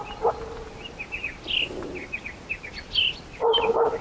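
A young moose-hunting dog bay-barking at a moose it is holding at bay, heard from some distance: two barks at the start, then a quick run of about five barks near the end. Small birds chirp in between.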